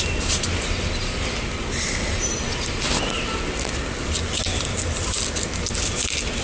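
A small knife scoring and cutting through the tough rind of a pomegranate, heard as scattered faint clicks and scrapes over a low steady rumble.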